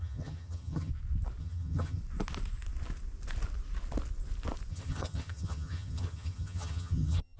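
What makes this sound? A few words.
footsteps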